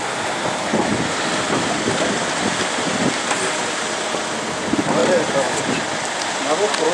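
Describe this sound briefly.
Steady outdoor hiss with scattered sharp clicks.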